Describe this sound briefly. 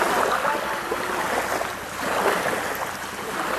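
Sea water lapping and splashing in small waves, rising and falling in soft swells.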